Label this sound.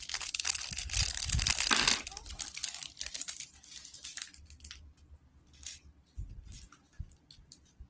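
packaging bag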